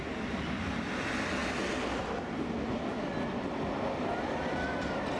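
Tatra T3 tram approaching on street track, a steady rumble of wheels on rails that grows slightly louder as it nears, over city street noise.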